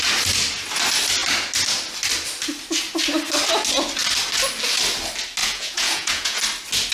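A large dog's claws clicking and scrabbling on a hardwood floor as it jumps around excitedly, with a short run of whimpering whines about two and a half to three and a half seconds in.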